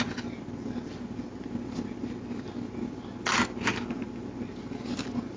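Handling noise: a few light clicks and one brief, louder crackle about three and a half seconds in, with a smaller one just after, over a low steady hum.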